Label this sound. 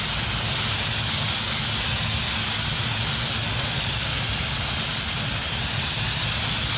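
aerosol can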